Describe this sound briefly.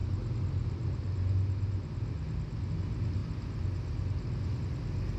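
Diesel locomotive engine idling with a steady low hum.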